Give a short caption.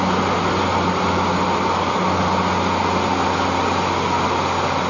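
Diesel engine of a fully loaded Hino 500 dump truck labouring slowly up a steep grade.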